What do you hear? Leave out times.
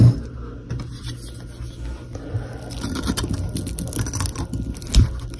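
Clear plastic wrap crinkling and tearing as it is worked off a knife blade, with several knocks of the blade and hand along the way.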